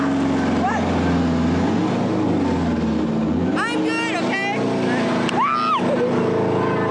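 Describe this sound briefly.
Tank engine running steadily as the tank drives along, with the noise of its tracks, heard from on top of the hull. The engine note shifts up and down several times.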